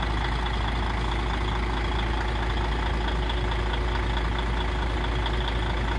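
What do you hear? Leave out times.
DAF XF 105.460's PACCAR MX straight-six diesel idling steadily, heard close to the open engine bay.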